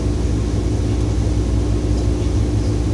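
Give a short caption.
Steady low rumble with a constant hum on top, unchanging throughout.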